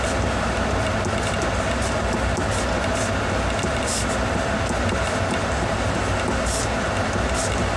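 Pencil drawing on paper: light taps of the lead and a few short scratchy strokes, about halfway and near the end, over a steady low room hum.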